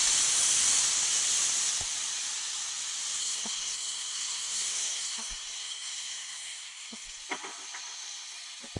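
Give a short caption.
British steam locomotive letting off steam.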